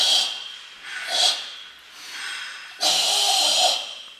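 Karate Sanchin kata breathing: loud, forceful hissing breaths pushed out under full-body tension. A long exhale tails off about half a second in, a short sharp breath comes at about a second and a half, and a second long exhale of about a second runs from about three seconds in.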